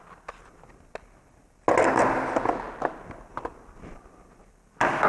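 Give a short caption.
Clicks and knocks of parts being fitted into the blade opening of a SawStop jobsite table saw, in several short bursts that each cut off suddenly.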